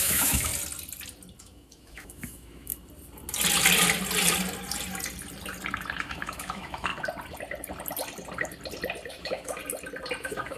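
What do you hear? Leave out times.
Kitchen tap running onto a water-filter cartridge held in the stream, splashing into a stainless steel sink.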